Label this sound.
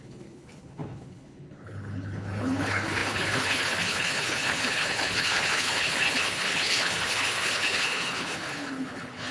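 hand dryer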